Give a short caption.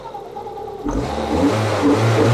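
Citroën BX GTI 16V's 16-valve four-cylinder engine being revved: two short throttle blips.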